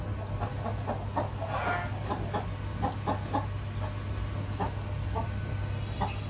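Piglets making many short grunts and squeaks, a dense cluster of calls about two seconds in, over a steady low hum.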